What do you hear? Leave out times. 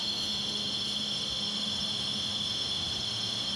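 Homemade 1:12 RC excavator's electric drive whining steadily and high-pitched, with a lower hum beneath, while the boom raises the bucket.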